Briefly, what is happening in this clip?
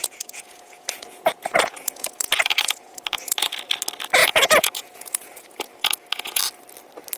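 Spudger prying around the seam of a Logitech Harmony 650 remote's plastic case: irregular scraping and sharp clicks as the case halves are worked apart.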